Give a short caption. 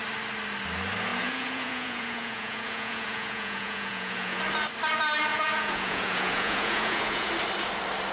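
Tractor engine sound running steadily.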